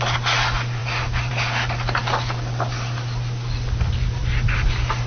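Pages of a large photo book being turned by hand: several faint paper rustles and flips, over a low steady hum.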